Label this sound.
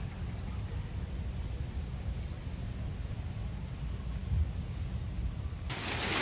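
bird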